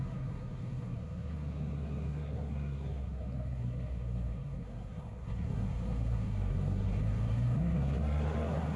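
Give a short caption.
Off-road car's engine pulling steadily under load.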